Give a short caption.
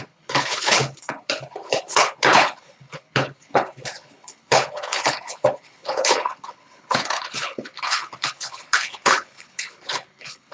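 Foil hockey-card pack wrappers and box cardboard crinkling and tearing as the packs are ripped open, in quick irregular crackling bursts.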